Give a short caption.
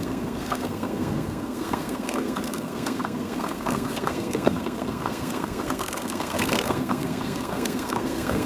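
Mountain bike ridden over rough ground: steady tyre and riding noise with continual rattling and ticking, and a constant low hum underneath.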